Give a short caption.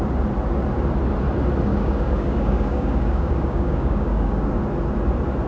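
Car driving at a steady speed: a steady low rumble of engine and tyre noise that does not change.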